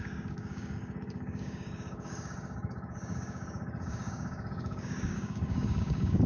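Small engine of a wooden outrigger fishing boat running steadily, growing a little louder near the end.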